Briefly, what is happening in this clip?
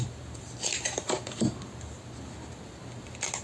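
Tarot cards being handled and laid down one after another, each card giving a sharp click or snap of cardstock, sometimes in quick clusters of two or three, at an uneven pace.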